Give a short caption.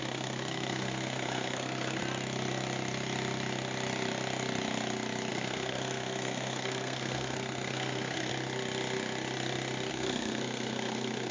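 Motorcycle engine running, belt-driving a piston air-compressor pump; a steady mechanical running sound mixed with the pump's working.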